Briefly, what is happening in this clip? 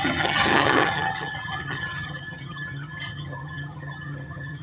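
Steady engine and road drone heard from inside a moving vehicle's cabin.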